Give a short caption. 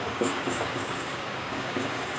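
Marker pen writing on a whiteboard.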